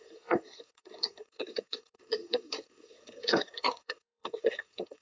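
Light clicks, rustles and knocks of wooden stakes and battens being handled and tied with cord on a canoe building frame, with two sharper knocks about half a second and three and a half seconds in.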